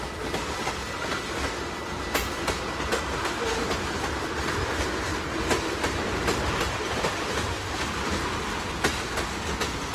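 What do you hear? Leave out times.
Freight train of tank cars rolling past: a steady rumble, with the wheels clicking over rail joints again and again.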